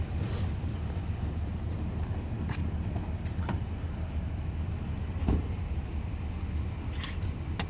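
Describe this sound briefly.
Steady low engine rumble from idling emergency vehicles, with faint voices in the background and a few short clicks.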